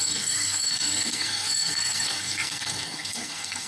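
Tapioca masala vadai sizzling as they deep-fry in hot oil while a steel ladle turns them. Two high, steady ringing tones sound over the sizzle in the first half: the first about a second long, the second shorter.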